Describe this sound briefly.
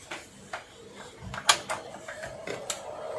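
Clicks and knocks of a mains plug being pushed home into an isolation transformer's socket and switches pressed.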